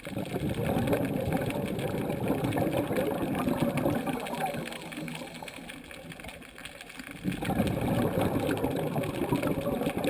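A scuba diver's exhaled bubbles rattling out of the regulator, heard through the camera housing: a long exhalation, a quieter lull, and then another exhalation starting near the end.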